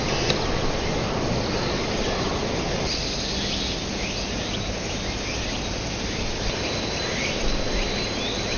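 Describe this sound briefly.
Outdoor ambience.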